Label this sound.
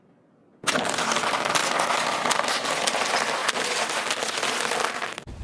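waffle cones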